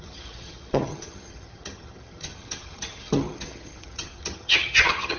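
A run of sharp percussive clicks and snaps, sparse at first with two low thumps among them, then coming faster and louder into a rhythm near the end.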